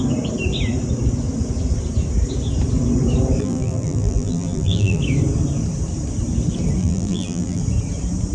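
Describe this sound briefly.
Outdoor park ambience: many birds giving short chirps over a steady high insect drone, above a louder low background rumble.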